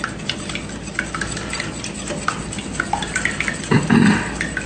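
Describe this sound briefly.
Wire whisk beating eggs in a glass mixing bowl, its wires clicking and tapping rapidly against the glass.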